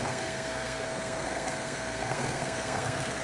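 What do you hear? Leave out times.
Shark vacuum running steadily, with a steady whine over its suction rush, as its crevice tool sucks up sequins and confetti, the pieces crackling and rattling up the tube now and then.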